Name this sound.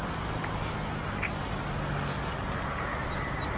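background noise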